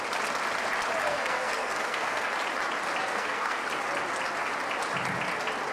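Audience applauding steadily, a dense patter of many hands clapping at the end of a dance number.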